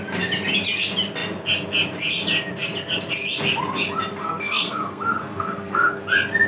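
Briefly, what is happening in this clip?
Birds chirping and calling repeatedly over the steady hum of a mini tempe slicing machine running, its circular stainless blade spinning.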